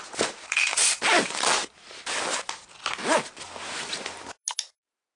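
A nylon backpack being packed by hand: rustling fabric, scrapes, and clicks of pens and other items going into its pockets. It stops abruptly near the end.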